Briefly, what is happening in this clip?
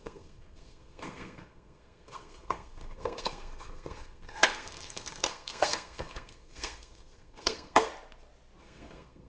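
Foil wrappers of trading-card packs crinkling and tearing as packs are handled and opened, with a running patter of small clicks and rustles from cards and the cardboard box, and a few sharp knocks.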